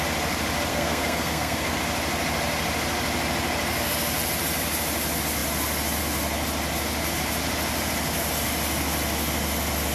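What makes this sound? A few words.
sawmill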